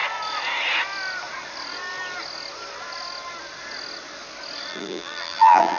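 Open-woodland chorus of birds chirping, with an insect pulsing steadily at a high pitch. Near the end comes one loud, short call that falls in pitch: a chital deer's alarm bark.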